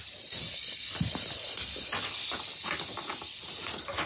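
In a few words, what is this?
hiss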